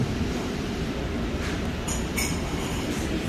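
Steady low rumble of restaurant background noise, with a brief knock just after the start and faint clinks about halfway through.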